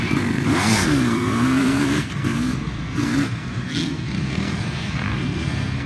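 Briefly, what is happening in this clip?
Dirt bike engines revving up and down through the gears as bikes ride the motocross track.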